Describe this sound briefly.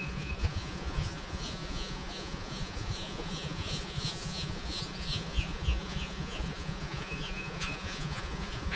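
Birds calling.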